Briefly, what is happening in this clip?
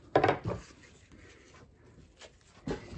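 Irregular scrapes and knocks of spiny prickly pear cactus fruit being scraped clean of its spines and cut apart.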